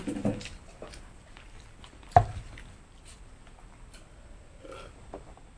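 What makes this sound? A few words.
chewing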